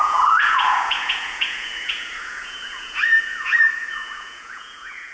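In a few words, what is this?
birds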